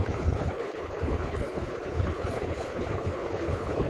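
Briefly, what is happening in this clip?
Steady background rumble and hiss with no speech, the low rumble rising and falling unevenly throughout.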